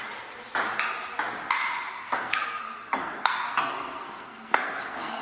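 Table tennis rally: the ball clicking back and forth off the paddles and a wooden table, about two hits a second, each click with a short ring after it.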